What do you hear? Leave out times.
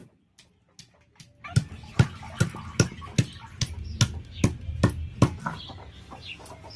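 Repeated knocks and scrapes of a stone roller crushing green herbs on a flat grinding stone, with hens clucking in the background.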